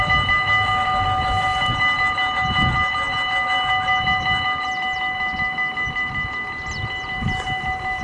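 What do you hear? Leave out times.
Level-crossing warning bell ringing steadily and without a break while the red lights flash and the barriers lower, signalling that a train is approaching. An uneven low rumble runs underneath.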